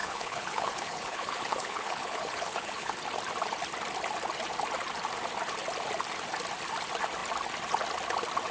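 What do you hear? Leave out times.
Running water flowing steadily like a stream, with a trickling, splashing hiss.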